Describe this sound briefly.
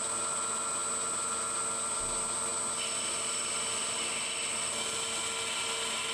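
Schaublin 102 lathe running with a steady high whine while a high-speed steel boring bar cuts the bore of a brass clock mainspring barrel cap to take a bushing.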